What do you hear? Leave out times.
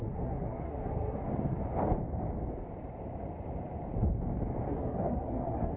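Wind rushing over the camera microphone on a moving JSD100 underbone moped, mixed with the moped's running engine and road noise.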